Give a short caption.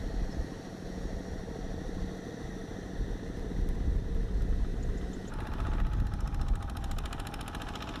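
Single-cylinder diesel engines of Kubota two-wheel hand tractors running under load as they pull trailers of rice sacks.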